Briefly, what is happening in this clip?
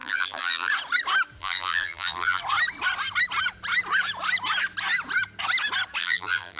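Several dogs barking at once, a steady run of high, overlapping barks and yelps with no break.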